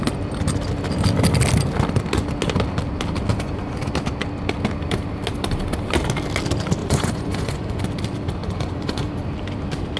This is the recording of the sound of the Highline on our NYUAD campus.